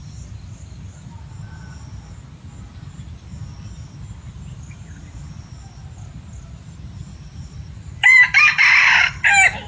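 A rooster crowing once, loud and about a second and a half long, broken into a few notes, about seven and a half seconds in.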